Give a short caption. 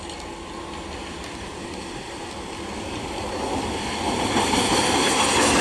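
Electric multiple unit local train approaching and running past.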